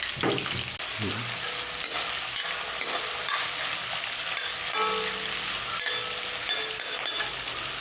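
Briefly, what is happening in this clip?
A large knife chopping green onion stalks on a plastic cutting board.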